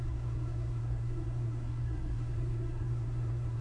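A steady low electrical hum with fainter higher overtone lines above it, unchanging throughout.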